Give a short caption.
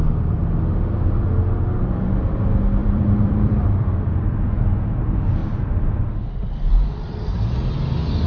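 Cabin sound of a 2021 Infiniti QX50 under way.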